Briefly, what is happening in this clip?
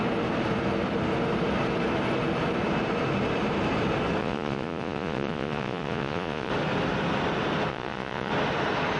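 Boeing 737-800's CFM56-7B turbofan engines running at taxi power: a steady jet roar with a hissing whine.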